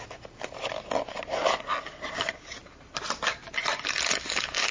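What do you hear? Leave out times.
Clear plastic film crinkling and tearing as it is peeled off a small plastic Twozies blind box.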